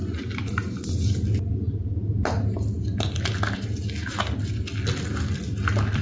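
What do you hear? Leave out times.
A crumbly block made with fizzy water being crushed, giving irregular crunches and crackles.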